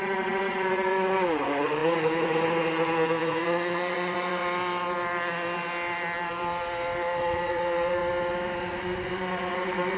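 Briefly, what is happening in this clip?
Radio-controlled speedboat's motor running at speed with a steady high-pitched whine.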